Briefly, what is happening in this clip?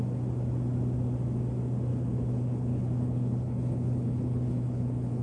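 Cabin noise of a Harbin Y-12E's twin turboprop engines and propellers in descent on approach to land: a loud, steady propeller drone, a low hum with an overtone above it, over rushing air.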